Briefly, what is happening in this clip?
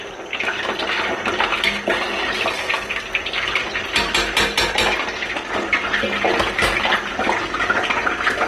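Chicken deep-frying in hot oil in a steel pan: a steady crackling sizzle.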